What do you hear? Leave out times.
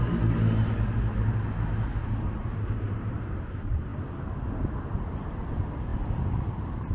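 City street traffic: a steady rumble of car and bus engines going by.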